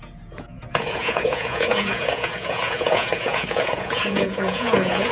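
A wooden spoon stirring blended pineapple and sugar in a metal pot, scraping and knocking against the pot's sides. The stirring starts about a second in and continues steadily.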